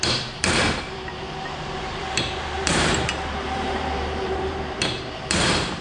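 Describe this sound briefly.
Hammer striking a staking punch to stake a part in place on a 4L60 transmission: a handful of separate metallic blows at uneven gaps, a few heavy strikes with short ringing and some lighter taps between them.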